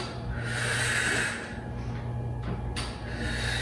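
A woman breathing hard during exertion: one long exhale about half a second in, and a softer breath near the end, over a steady low hum.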